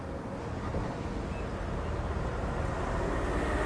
Berlin: Vermessungspunkt Maybachufer / Bürknerstraße - Klangvermessung Kreuzkölln ::: 23.01.2012 ::: 11:06